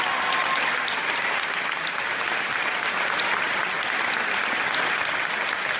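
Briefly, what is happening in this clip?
Theatre audience applauding steadily, a dense, even clapping with single claps close by standing out sharply.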